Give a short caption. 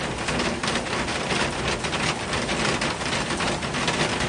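Heavy rain drumming on an acrylic awning and splashing on a wet street: a dense, steady patter of countless drop hits.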